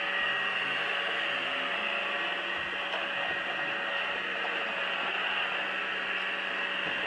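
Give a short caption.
Robot vacuum cleaner running steadily over carpet, a constant machine noise with a faint low steady tone under it.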